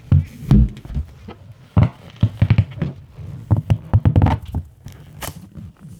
Sound effects > Objects / House appliances
Balloon Blow Up, Deflate, and Handling
I inflated a balloon, handled it to get some squeaking sounds. Then deflated it slowly with squeaking, and once more with a pbtpbthbp sound Recorded using an external Rode video shotgun mic on a Zoom H1essential recorder
squeak, air, squeaking, blowup, inflate, pressure, raspberry, deflate, balloon, inflating